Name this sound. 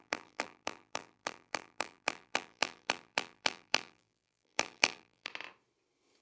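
hammer on anvil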